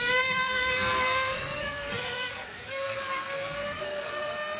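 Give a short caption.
Serpent 720 1:10 nitro touring car's small two-stroke glow engine screaming at high revs.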